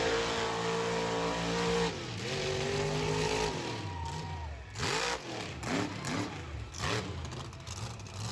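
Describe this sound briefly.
Monster truck engine revving hard.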